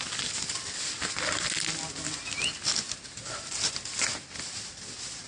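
Scattered rustling and crackling from foliage and footsteps, with a louder rustle about one and a half seconds in, and a couple of short, rising bird chirps.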